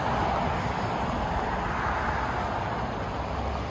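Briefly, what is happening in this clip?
Steady road traffic noise, with vehicles swelling past one after another and low engine hum heard as some go by.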